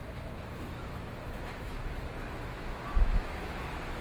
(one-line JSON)
{"title": "宜蘭市第二(南館)公有零售市場, Yilan City - Walking through the traditional market", "date": "2014-07-05 09:10:00", "description": "Walking through the traditional market, From the ground floor, To the ground floor, Then went outside outdoor market\nSony PCM D50+ Soundman OKM II", "latitude": "24.76", "longitude": "121.75", "altitude": "15", "timezone": "Asia/Taipei"}